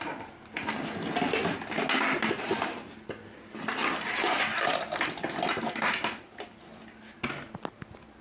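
Clattering and knocking of hard objects being handled, in two spells of about two seconds each, then a few sharp clicks near the end.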